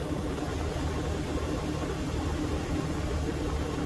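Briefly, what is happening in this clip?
Suzuki Bandit 600's inline-four engine running at a steady, even speed while riding, with a constant rush of wind noise over it.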